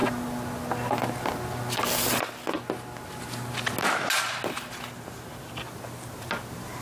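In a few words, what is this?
hockey stick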